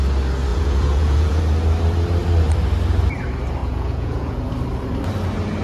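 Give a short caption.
Low, steady rumble of road vehicles, changing abruptly a few times as the clips cut.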